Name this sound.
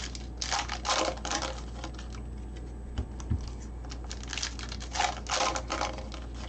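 card pack wrapper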